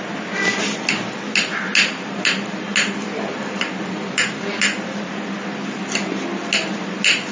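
Knife clicking against the bottom of a glass baking dish while slicing through soft dhokla: a series of sharp ticks, one or two a second, over a faint steady hum.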